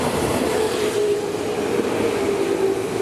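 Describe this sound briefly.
JR West 201 series electric commuter train arriving and slowing alongside the platform, its wheels and motors running.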